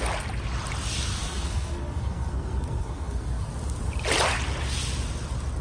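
Small sea waves breaking on a pebble shore, two surges about four seconds apart, over a steady low rumble of the sea.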